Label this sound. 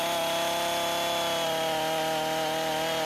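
chainsaw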